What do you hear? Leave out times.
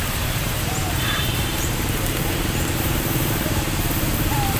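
Steady low hum of a running engine.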